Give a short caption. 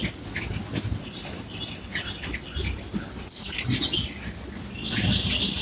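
Many short, sharp bird chips and chirps, scattered irregularly, over a steady high insect drone. The chips fit hummingbirds squabbling around a feeder.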